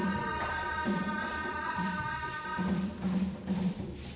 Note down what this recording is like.
… we are at the community hall of a Lutheran church, the “Christuskirche”, in Hamm West… a large very colourful audience is gathered here… many in African attire… inside the hall, the opening of the Afrika Festival is reaching its peak… Yemi Ojo on the drum performs a traditional Yoruba blessing for this day… two women pick up and join in with “native” and Christian African songs, Yvonne Chipo Makopa and Godsglory Jibrill-ellems… it’s the Yes Afrika Festival 2014…